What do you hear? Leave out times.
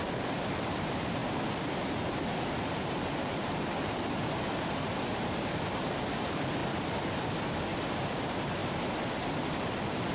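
River in flood pouring over a weir, a loud, steady rush of churning floodwater swollen by three days of rain.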